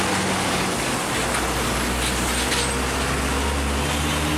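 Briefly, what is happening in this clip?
Heavy diesel truck engines pulling away.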